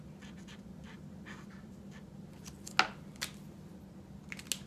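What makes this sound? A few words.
pen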